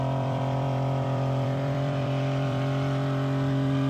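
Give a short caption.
Ford Escape engine, run with its oil drained, held at wide-open throttle.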